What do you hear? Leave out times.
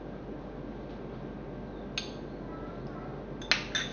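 Metal spoon clinking against a small ceramic sauce cup and plate.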